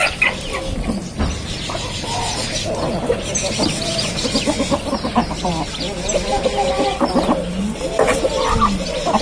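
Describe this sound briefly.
A flock of domestic chickens, hens and roosters, clucking and calling steadily.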